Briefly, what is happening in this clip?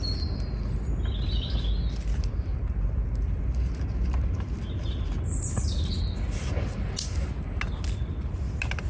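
Twig fire burning in a Swiss army aluminium volcano stove: scattered sharp crackles and snaps over a steady low rumble.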